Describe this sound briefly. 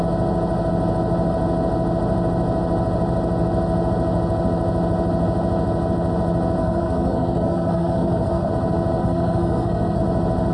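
Steady helicopter drone of engine and rotor, a hum made of several held tones that does not change in level.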